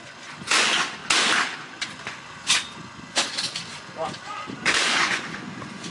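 Shotgun shots on a clay-target trap line. A pair of loud reports comes in quick succession about half a second in, and another about four and a half seconds in, each with a short echoing tail. Fainter shots and sharp clicks fall in between.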